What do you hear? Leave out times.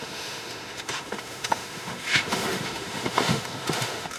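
A man climbing into a car's driver's seat: rustling and small knocks.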